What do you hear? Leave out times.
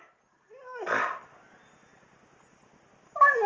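A 16-year-old Siberian husky vocalizing in four short, howl-like whining calls, each sliding down in pitch.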